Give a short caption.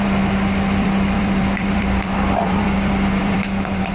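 Clear plastic dust-cup cover and filter housing of a 12 V car vacuum clicking and knocking as they are handled, in scattered short clicks over a steady low hum.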